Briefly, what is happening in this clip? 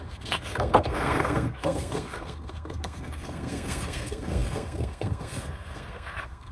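Pages of a large hardcover art book being turned and smoothed flat by hand.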